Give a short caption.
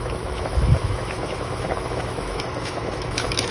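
Pot of chicken adobo simmering on the stove, bubbling faintly under a steady hum.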